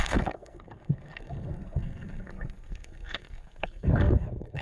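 Ocean water splashing and gurgling against a GoPro camera held at the water's surface, with a loud splash right at the start and another burst about four seconds in.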